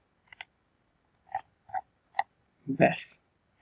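Computer mouse clicking: a sharp press-and-release click about half a second in, three softer taps in the middle, and another double click near the end. A brief vocal sound comes around three seconds in.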